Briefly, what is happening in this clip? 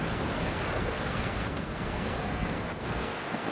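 Double-stack container cars of a freight train rolling past, a steady heavy rumble of steel wheels on rail.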